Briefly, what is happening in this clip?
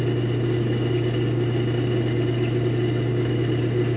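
Jet wood lathe running at speed with a handmade round carbide cutter shaving a resin-and-burl pen blank.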